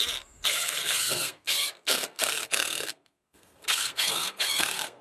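Cordless impact driver driving screws through a sheet-metal feeder's bent end tab into a 2x4, run in a series of short trigger bursts with a rattling hammer action. There is a brief pause about three seconds in before another run of bursts.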